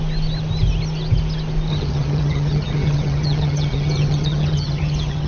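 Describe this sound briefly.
Small birds chirping and singing, faint runs of quick high notes, over a steady low hum and a low rumble.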